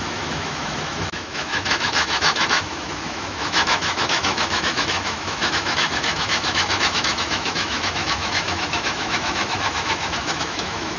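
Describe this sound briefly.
A green bamboo pole being sawn by hand.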